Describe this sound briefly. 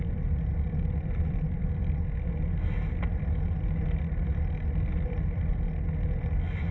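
Steady low rumble of wind buffeting the microphone and tyre noise while riding along a paved bike path.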